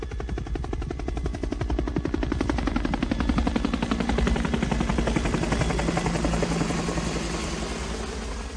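Helicopter rotor blades chopping rapidly, swelling to a peak about halfway through and then fading away.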